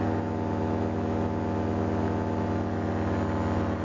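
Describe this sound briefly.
Paramotor engine and propeller running steadily in flight, a loud, even drone.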